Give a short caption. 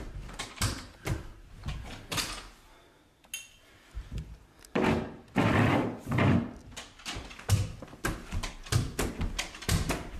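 Carpet knee kicker being bumped with the knee again and again, a series of dull thumps in quick clusters, as the carpet is stretched toward the wall to pull out ripples.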